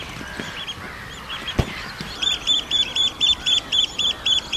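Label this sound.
bird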